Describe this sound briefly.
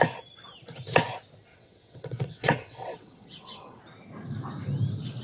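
Kitchen knife cutting vegetables on a wooden cutting board.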